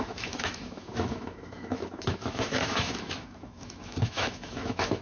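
A cardboard box being handled and turned over, with fingers scratching and picking at the tape on its top flap: irregular scrapes, taps and crinkles.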